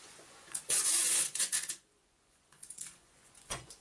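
Tape being pulled off its roll: a loud ripping noise lasting about a second, followed by small clicks and taps and one dull knock near the end as the tape and paper are handled.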